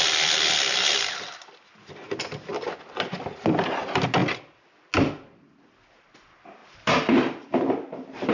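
A power tool's motor runs steadily and stops about one and a half seconds in. After that come scattered short clicks and knocks of tools and parts being handled.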